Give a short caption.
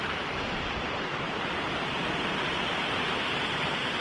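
Mountain stream rushing over rocks, a steady rush of water.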